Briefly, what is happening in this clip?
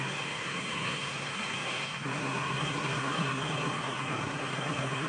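Fire engine engines running steadily at the fire scene, a constant engine hum with steady tones.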